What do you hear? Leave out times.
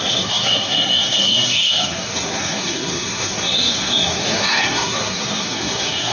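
Roadside traffic and crowd voices in the background.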